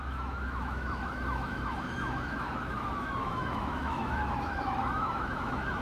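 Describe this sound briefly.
Ambulance siren passing on the street.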